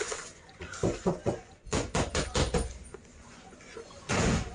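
Roasted peanuts tipped from a winnowing tray clatter into a pan: a run of quick clicks and knocks from about one to three seconds in. Near the end comes one louder, brief rustling noise.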